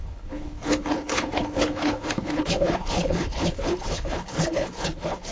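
Plastic PVC pipe being worked by hand: rapid rubbing strokes, several a second, with a squeaky tone, starting about half a second in.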